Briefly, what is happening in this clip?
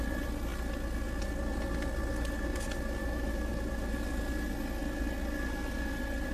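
Steady drone of a light survey aircraft's engine heard from on board, unchanging in pitch and level.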